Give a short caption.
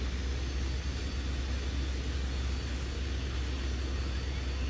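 Twin gas-turbine engines of a 6000 hp powerboat running with a steady heavy rumble.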